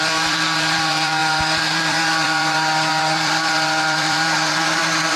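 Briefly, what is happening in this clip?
Oscillating cast saw running with a steady high whine as it cuts through a fiberglass leg cast, its pitch dipping slightly now and then.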